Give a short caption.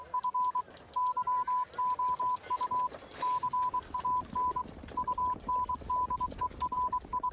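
Morse code sent as beeps of a single steady tone, in short and long pulses, spelling out the message 'If you can understand this.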